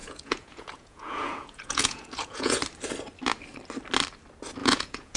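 Close-miked chewing of crispy roast pork belly (liempo), with irregular sharp crunches of the crackling skin.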